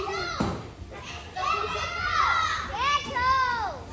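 Young children shouting and calling out excitedly, several high voices at once.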